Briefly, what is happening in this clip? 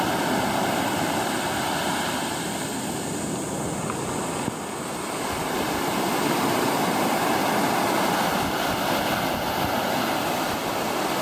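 Ocean surf: small waves breaking and washing up a sandy beach.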